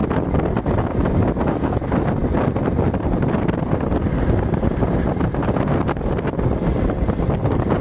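Wind buffeting the microphone in a moving auto-rickshaw, over the steady road and engine noise of the ride.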